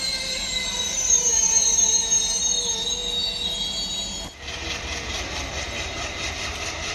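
Indian Railways passenger coaches rolling slowly, their wheels squealing in several high, steady tones. About four and a half seconds in, the sound cuts to a heavier rolling rumble with a fast, even clatter.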